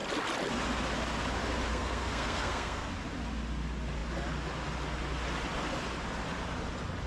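A foot splashing through shallow seawater at first, then the wash of small waves on a sandy beach, with wind rumbling on the microphone.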